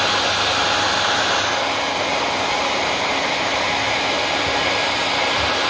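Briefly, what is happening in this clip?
Handheld hair dryer running, a steady rush of air over a low motor hum.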